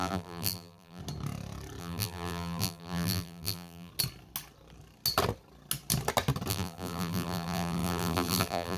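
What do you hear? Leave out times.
Two Beyblade spinning tops, Ninja Salamander and Ronin Dragoon, whirring in a plastic stadium with a steady low hum and many irregular sharp clacks as they strike each other and the stadium walls.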